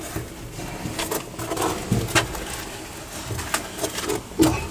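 Footsteps and scuffs climbing a narrow brick spiral staircase, with sharp taps about once a second.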